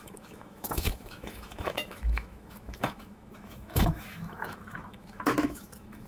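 Pages of a paperback picture book being flipped and handled: a series of sharp paper rustles and flaps about a second apart, the loudest about three and a half seconds in.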